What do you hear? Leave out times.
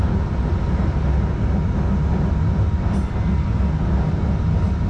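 DART Kinki Sharyo light rail car running along the track, heard on board.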